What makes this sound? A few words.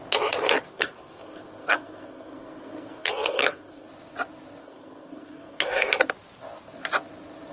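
metal weights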